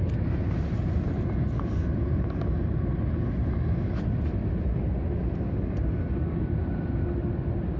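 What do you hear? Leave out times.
Freight train of covered hopper cars rolling past, a steady low rumble.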